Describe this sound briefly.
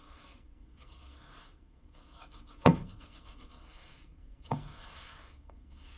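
Flat paint brush bristles sweeping dust and debris across a wooden stair tread in short, repeated hissing strokes. Several sharp knocks stand out among the strokes.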